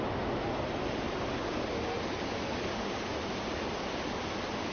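Loud, steady rushing of water cascading down a waterfall.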